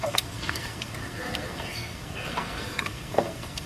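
Light clicks and taps of small metal fasteners and engine parts being handled and threaded by hand, scattered irregularly over a low steady hum.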